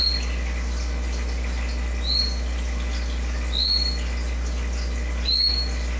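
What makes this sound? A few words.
woodpecker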